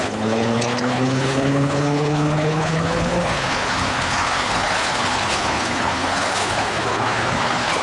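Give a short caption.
Suzuki GSX-R750 K8 inline-four engine accelerating hard.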